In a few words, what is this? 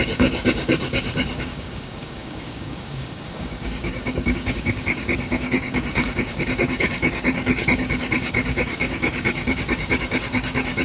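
colour pencil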